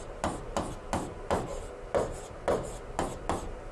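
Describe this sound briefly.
Pen writing on the glass screen of a Promethean interactive display.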